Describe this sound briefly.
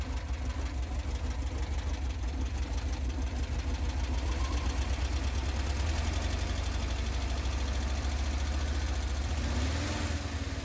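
Classic VW Bus's air-cooled flat-four engine running, heard close up at the open engine bay.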